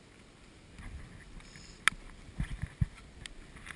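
Handling and movement noise from an airsoft player in woodland: a sharp click about two seconds in, then a few low thuds and lighter clicks over a soft rustling background.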